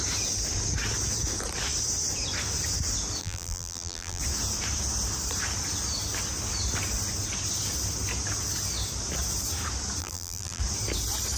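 Steady high-pitched chorus of insects, with soft footsteps on grass.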